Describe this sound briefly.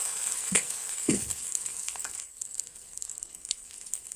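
Oil and dosa batter sizzling on a hot iron dosa griddle, in several stretches that start and stop abruptly, with a few light taps.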